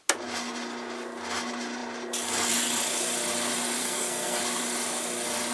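Oscillating spindle sander switched on about half a second in and running with a steady motor hum. From about two and a half seconds in, a rasping is added as the maple-and-ebony banjo bridge blank is pressed against the sanding drum to round its corners.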